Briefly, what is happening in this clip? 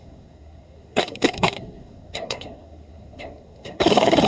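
Airsoft electric guns (AEGs) firing.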